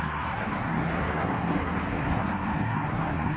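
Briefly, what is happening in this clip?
Road traffic on a wide city street: vehicles passing.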